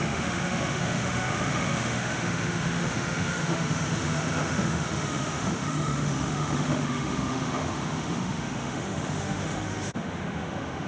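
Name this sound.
truck engine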